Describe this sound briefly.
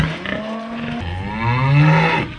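Farm animals calling, a pig and cattle.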